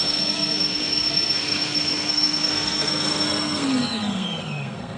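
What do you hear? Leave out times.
Rock & Rocker 16-inch 15-amp corded electric dethatcher running steadily with a whine while being pushed across the lawn, its tines set at the highest height so they barely bite into the thatch.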